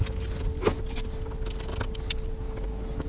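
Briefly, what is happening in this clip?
Small screwdriver backing screws out of a CD changer's sheet-metal top plate: scattered faint clicks and ticks of the bit and the loosening screws, over a faint steady hum.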